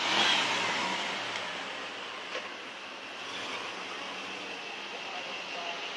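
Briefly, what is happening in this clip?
Vehicles driving slowly past.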